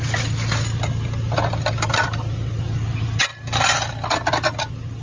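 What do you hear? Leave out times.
Ceramic plates clinking and knocking against one another as they are handled and stacked, in irregular clusters of sharp clinks, over a steady low hum.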